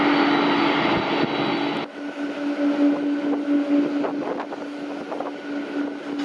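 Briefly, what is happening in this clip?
Jet engines of a Boeing 777-200 airliner running at taxi power: a continuous whining drone with a steady hum tone that swells and eases as the aircraft moves.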